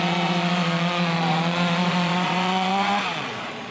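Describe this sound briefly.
Chainsaw fitted with a carving bar running and cutting into wood, its revs wavering as it bites.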